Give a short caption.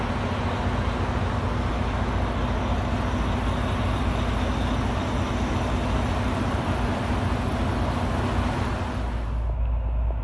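Highway traffic with semi-trucks and cars passing: a steady rush of road noise over a low, even hum.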